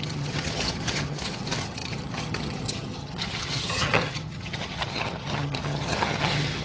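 Thin plastic courier mailer being pulled open by hand, with continuous crinkling and crackling. Near the end the clear plastic wrapping around the box inside rustles as it is handled.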